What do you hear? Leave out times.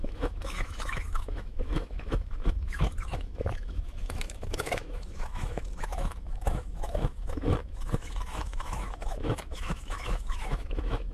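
Close-miked crunching and chewing of a mouthful of refrozen freezer frost: a dense, continuous run of small crisp crackles.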